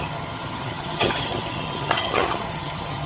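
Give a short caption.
Perforated steel slotted spoon clinking and scraping against an aluminium kadai as cashews are stirred and scooped out of hot frying oil, about ten irregular sharp metal knocks, over a faint sizzle of the oil.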